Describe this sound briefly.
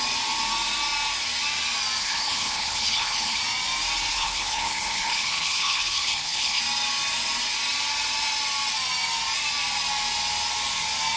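Small electric radio-controlled helicopter hovering: a steady high-pitched motor whine over the hiss of the rotor, its pitch drifting gently up and down as the throttle is worked to hold the hover.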